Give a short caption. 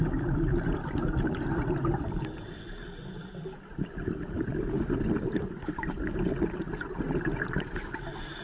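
Scuba diver breathing through a regulator underwater.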